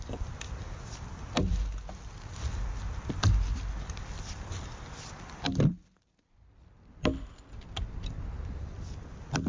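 A vintage Kelly True Temper Wood Slasher, a Dayton-pattern boy's axe, chopping into a felled log: five sharp strikes about two seconds apart. The sound cuts out briefly about six seconds in.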